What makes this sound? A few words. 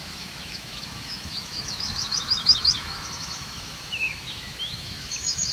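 songbird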